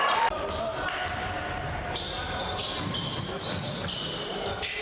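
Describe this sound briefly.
Live game sound of basketball on a hardwood court in a large, echoing sports hall: the ball bouncing, with voices of players and the crowd. The sound changes abruptly a few times as the footage cuts between games.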